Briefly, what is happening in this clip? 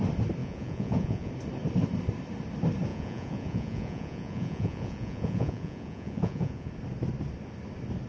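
Train running along the track: a steady low rumble with wheels clicking over the rail joints, heard from inside a moving carriage.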